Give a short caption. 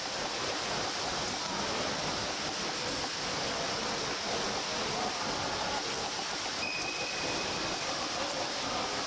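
Steady rush of splashing water from swimmers doing laps in an indoor pool.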